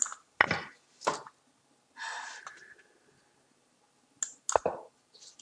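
Sharp clicks and knocks as moves are played on an online chess board: a cluster early on, then another about four and a half seconds in. Between them, about two seconds in, a short breathy exhale.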